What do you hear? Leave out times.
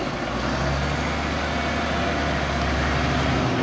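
Fire engine's diesel engine pulling away and accelerating, its pitch climbing.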